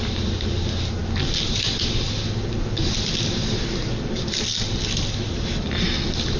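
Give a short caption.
Diamond painting canvas and its backing sheet crinkling and rustling as they are flipped over and rubbed and pressed flat by hand, with scattered light taps and rubs, to work out air bubbles.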